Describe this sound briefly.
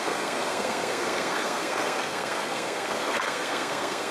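A steady hiss of moving water.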